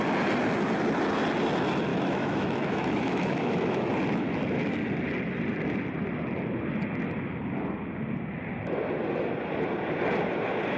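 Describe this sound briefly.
Jet noise from F-22 Raptor fighters' twin Pratt & Whitney F119 turbofan engines at takeoff power on the runway roll.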